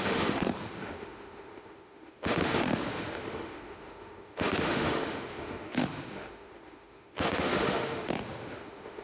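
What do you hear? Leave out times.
A 1.2-inch, 100-shot gold coconut tree fireworks cake firing in sequence.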